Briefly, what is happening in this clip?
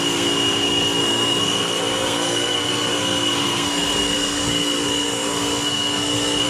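Electric pressure washer motor running steadily while blasting a water spray, with a high-pitched whine.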